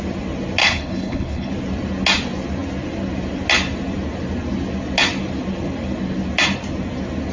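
A sharp, light clink or click repeating evenly about every second and a half, six times, over a steady low hum.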